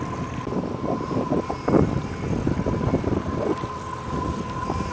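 Boat motor running, with a steady high whine, under wind buffeting the microphone in uneven gusts; the strongest gust comes about two seconds in.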